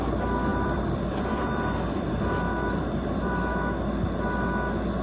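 A vehicle's reversing alarm beeping steadily, one half-second beep about every second, over a low steady hum.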